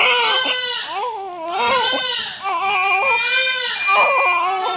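Newborn baby crying: a run of loud wails, each about a second long, with short breaks for breath between them.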